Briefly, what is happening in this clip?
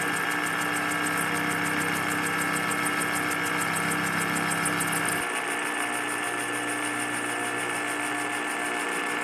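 Lagun vertical milling machine running a five-insert shell mill through a light 20-thousandths facing cut on aluminum. It gives a steady machine hum with a high cutting hiss.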